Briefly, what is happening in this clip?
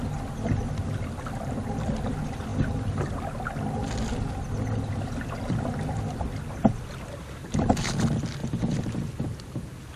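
Kayak on a lake picked up by a GoPro on the bow.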